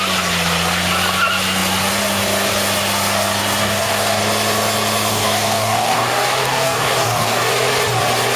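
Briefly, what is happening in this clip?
A 1992 Dodge Dakota pickup's engine running at low revs.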